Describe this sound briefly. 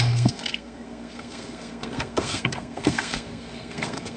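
Plastic dash trim panel clips being pressed and snapped into place by hand: scattered clicks and knocks.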